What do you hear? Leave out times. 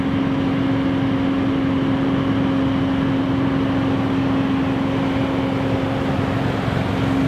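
Billy Goat Z3000 (formerly Hurricane Z3) stand-on leaf blower running at full blow: a steady whine over a loud rush of air.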